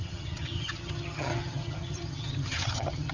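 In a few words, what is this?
plastic cup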